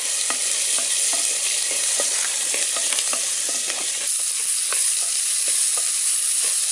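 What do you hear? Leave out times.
Shallots and garlic frying in hot oil in a clay pot: a steady sizzle with fine crackling spatter, stirred with a ladle.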